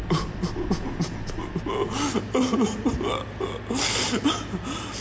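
A man crying: short, broken whimpering sobs and shaky breaths, with a sharp noisy intake of breath about four seconds in.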